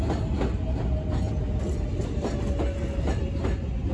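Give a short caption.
R143 New York City Subway train running past at close range: a loud, steady rumble with a rapid clatter of wheels over rail joints.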